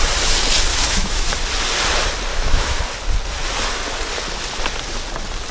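Mylar emergency sleeping bag crinkling and rustling in irregular bursts as someone climbs out of it in a hammock, over a low rumble of wind on the microphone.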